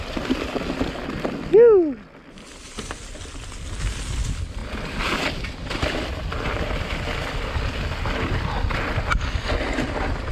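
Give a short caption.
Steady wind rush on the microphone and the rumble of a mountain bike rolling over a dirt singletrack on a descent.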